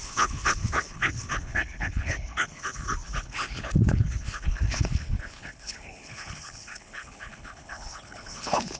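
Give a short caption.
German Jagdterrier whimpering and yipping in quick, repeated bursts.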